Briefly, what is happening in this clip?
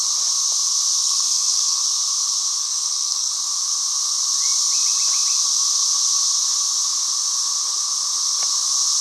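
Loud chorus of cicadas: a steady, high-pitched drone that slowly swells and eases.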